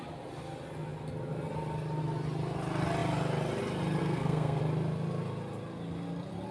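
Kawasaki Ninja 250 parallel-twin engine idling on its stand. It gets louder twice in the middle, with a sharp knock at the very end.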